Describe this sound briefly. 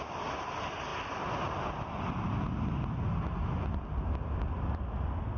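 Gulfstream G650ER's twin Rolls-Royce BR725 turbofans spooling up.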